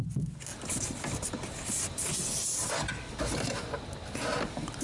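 Rustling and crinkling with scattered light knocks as a sheet of sound-deadening mat is handled and pressed into place inside a car's bare door shell.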